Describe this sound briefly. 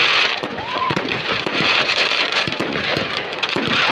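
Fireworks going off in rapid succession.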